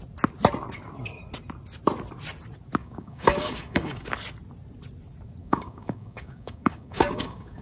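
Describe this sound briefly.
Tennis rally on a hard court: sharp pops of rackets striking the ball.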